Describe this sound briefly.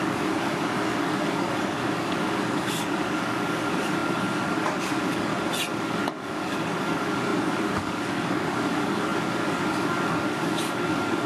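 Steady kitchen ventilation noise with a faint high whine, and a handful of sharp knocks from a cleaver on a wooden cutting board.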